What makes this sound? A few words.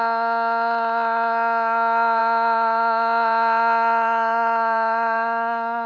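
voice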